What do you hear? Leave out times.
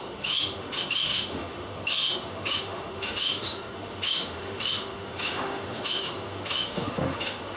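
A small bird chirping repeatedly: short high chirps at irregular intervals.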